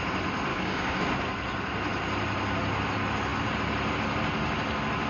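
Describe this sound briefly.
Diesel engine of an MSRTC Ashok Leyland ordinary bus pulling away and driving through town, heard from inside the cabin, with the bodywork clattering.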